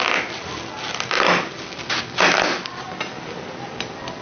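Large kitchen knife cutting a whole watermelon in half: three short crunching strokes through the rind, about a second apart, then a few light clicks.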